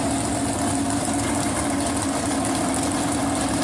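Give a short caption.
Drag car's engine revving hard through a burnout.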